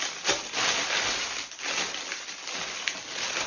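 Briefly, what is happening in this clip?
Plastic mailer bag and clear plastic packaging rustling and crinkling as clothing items are pulled out and unwrapped by hand.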